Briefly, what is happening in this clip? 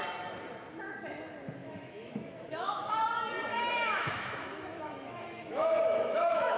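Youth basketball game in an echoing gym: spectators shouting and cheering over a ball bouncing on the hardwood court.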